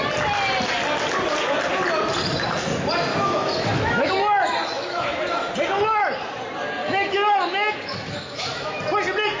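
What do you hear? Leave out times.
Basketball dribbled on a hardwood gym floor, with repeated bounces and echoing shouts from players and spectators.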